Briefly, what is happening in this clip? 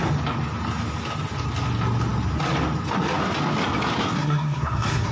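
Diesel engine of a JCB excavator running steadily while its arm breaks down a brick house wall, with several louder spells of crashing brick and masonry.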